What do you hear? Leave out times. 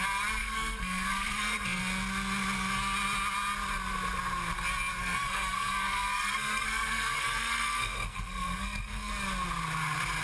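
KZ2 shifter kart's 125cc two-stroke engine heard onboard at racing speed, its pitch repeatedly climbing under acceleration and dropping away into corners.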